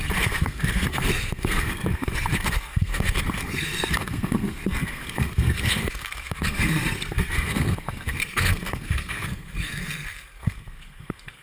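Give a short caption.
Fast river water rushing and splashing right at the microphone as it is dragged through the current at the surface, with many sharp slaps of water.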